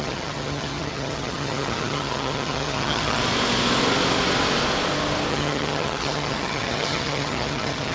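A passenger van driving slowly past, engine and tyre noise swelling about halfway through and fading again.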